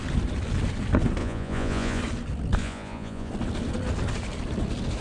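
Mountain bike tyres running through wet, slushy mud, with a steady rushing noise and wind on the microphone. A few sharp knocks come from the bike over bumps, about a second in and again near the three-second mark.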